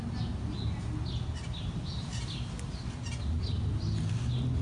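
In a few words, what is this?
bird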